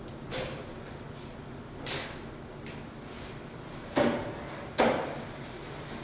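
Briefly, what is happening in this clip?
Scattered knocks and clatter of kitchen containers and utensils being picked up and set down on a stainless-steel worktable and metal tray, about seven in all.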